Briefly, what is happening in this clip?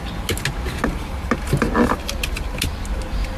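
Plastic wiring-harness connectors clicking and rattling as they are handled and pushed together.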